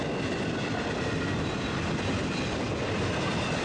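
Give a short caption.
Double-stack intermodal freight train's container well cars rolling past at about 60 mph: a steady, loud noise of steel wheels running on rail.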